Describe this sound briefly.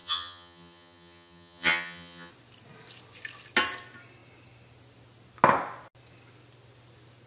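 Stand mixer with a wire whisk beating mashed pinto beans in a stainless steel bowl. It opens with a few scattered scrapes and clinks of a spatula against the whisk and bowl.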